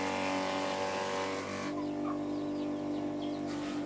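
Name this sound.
motor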